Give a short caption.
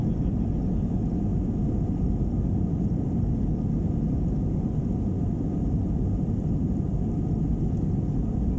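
Jet airliner's engines at takeoff power heard from inside the cabin, a steady loud rush with a deep rumble from the takeoff roll and climb.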